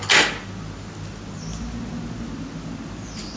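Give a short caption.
A few scattered clicks and knocks of small objects being handled on a table.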